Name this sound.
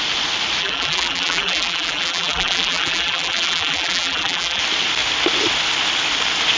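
frying food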